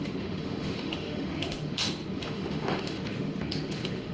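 Eating boiled crawfish and crab by hand: shells cracking and being picked apart, with mouth noises and the rustle of handling the pile. Several short, sharp cracks and clicks, the loudest a little over one and a half seconds in.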